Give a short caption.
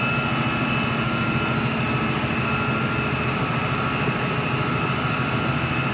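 ABG 7820 B asphalt paver's six-cylinder Deutz diesel engine running steadily, with a steady high-pitched whine on top.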